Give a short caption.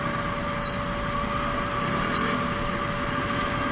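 Motorcycle and scooter engines idling and creeping along in a heavy traffic jam, a steady mix of engine noise.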